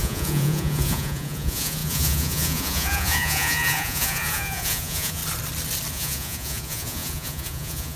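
A single long crowing bird call about two and a half seconds in, lasting roughly two seconds, over a steady low hum.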